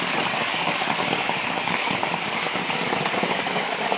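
Water from an overfull above-ground pool gushing out of the open skimmer housing and splashing onto wet gravel: a steady, crackling rush of pouring water.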